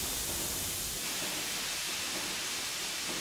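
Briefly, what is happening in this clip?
Steam hissing from a dry cleaner's hose-fed pressing iron.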